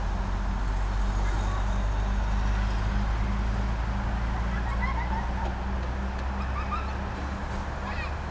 Vidukle, Lithuania, motel window
small omni microphones through open motel window